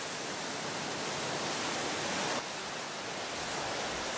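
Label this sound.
sea surf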